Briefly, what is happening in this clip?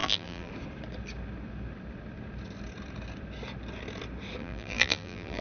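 Scissors snipping through a small printed photo on paper: scattered sharp snips with quiet paper handling between.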